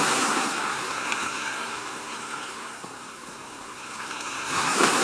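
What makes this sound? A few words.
ocean waves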